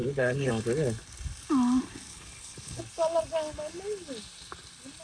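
Marinated pork sizzling on a stone slab heated over a wood fire, a steady hiss throughout. A person's voice comes and goes over it, loudest in the first second.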